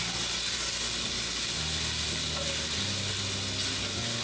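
Sliced mushrooms sizzling steadily in hot oil in a stainless steel sauté pan, being stirred and pushed around with a silicone spatula.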